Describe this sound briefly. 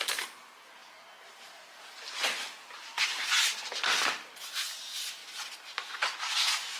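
A cardboard mailer being opened and handled.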